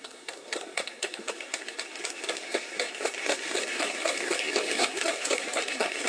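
Crowd applauding, with many sharp individual claps standing out and the clapping growing a little louder.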